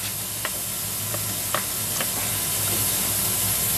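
Steady hiss over a low hum, with a few light clicks as the recoil starter pulley of an Evinrude 15 hp outboard is seated and turned in its housing.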